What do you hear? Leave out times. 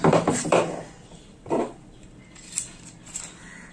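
Small metal fan-motor parts handled on a wooden table.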